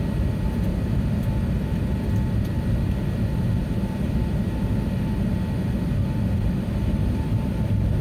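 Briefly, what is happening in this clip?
Airbus A380 cabin noise during the climb: a steady low rumble of engines and rushing air.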